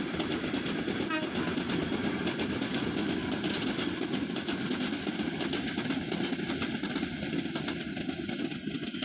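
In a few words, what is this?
train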